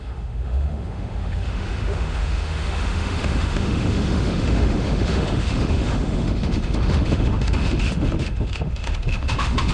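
Steady low engine rumble with wind buffeting the microphone, and water churning and splashing around the boat trailer as it is pulled up the launch ramp, with more splashing from about five seconds in.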